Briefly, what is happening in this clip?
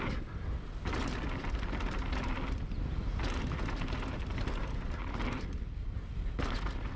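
Polygon Siskiu N9 full-suspension mountain bike descending a dirt trail at speed: wind buffeting the camera microphone over tyre noise on dirt, with frequent short knocks and rattles from the bike over bumps and jumps.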